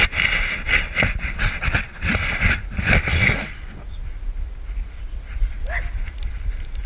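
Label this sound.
dog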